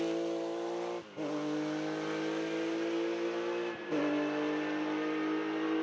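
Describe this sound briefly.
Porsche 911 rally cars at full throttle, one after another, their flat-six engines revving hard and shifting up through the gears.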